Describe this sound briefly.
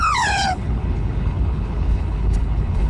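Otter giving short, high squeaks that fall in pitch, about five of them, while it suckles on a finger, over a low steady rumble.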